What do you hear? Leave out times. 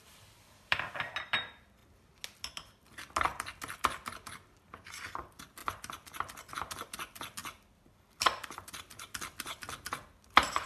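A metal fork beating eggs, flour and a little water into batter in a ceramic bowl: fast clinking of the fork against the bowl in several runs, with short pauses between.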